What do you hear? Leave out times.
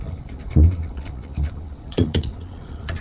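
Light clicks and taps of a small metal pick and brush against an AR-15 upper receiver as carbon is scraped from the chamber area, with a few heavier knocks.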